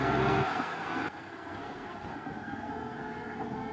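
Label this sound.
tractor engine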